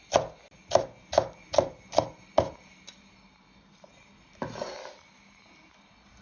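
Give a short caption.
A steel cleaver chopping down onto a wooden board, dicing a red pepper.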